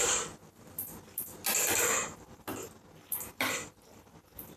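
Steel spatula scraping and stirring through a thick mix of boiled green peas, potato and ground spices in a coated frying pan, in a run of short, uneven strokes.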